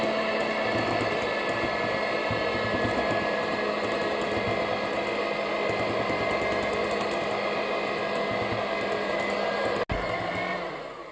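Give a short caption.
Moulinex electric hand mixer running at a steady speed with an even whine, its beaters whisking egg, sugar and melted chocolate into a batter.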